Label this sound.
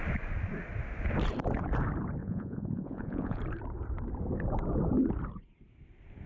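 waterfall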